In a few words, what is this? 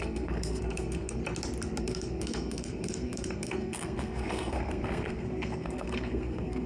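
scratching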